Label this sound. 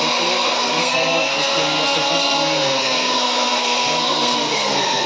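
air blower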